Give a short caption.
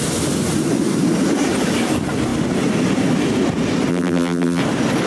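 A train approaching and running past.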